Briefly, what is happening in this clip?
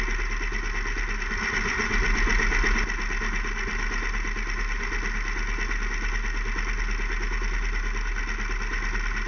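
Harley-Davidson Ironhead Sportster XL1000's air-cooled V-twin idling at a standstill.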